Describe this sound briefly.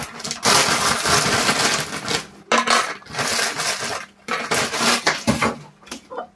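Handling noises on a hard countertop.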